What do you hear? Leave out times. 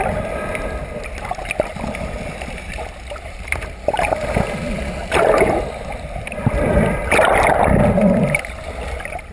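Water rushing and gurgling around an underwater camera in uneven swells, with scattered clicks.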